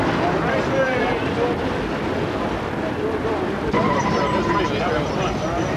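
Street traffic with cars passing and indistinct voices of people nearby, with a brief steady tone about three and a half seconds in.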